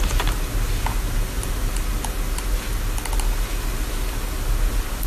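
Scattered, irregular clicks of a computer mouse and keyboard over a low steady hum, as components are added and values typed in software.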